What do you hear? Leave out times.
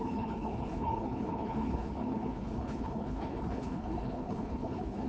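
Dubai Metro train running at speed on its elevated track, heard from inside the passenger car: a steady rumble with a faint steady whine above it.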